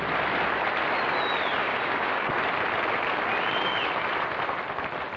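Studio audience applauding, with two brief high whistles over the clapping; the applause dies away near the end.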